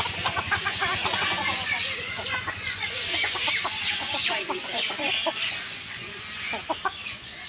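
Chickens clucking: many short calls overlapping, thinning out in the second half.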